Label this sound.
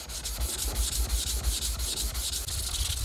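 sharpening stone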